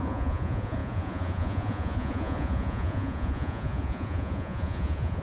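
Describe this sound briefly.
Steady city traffic noise, a low rumble with an even hiss above it.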